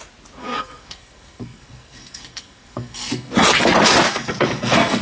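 A few faint knocks, then from about three seconds in, loud close rustling and knocking: objects being handled or moved among debris.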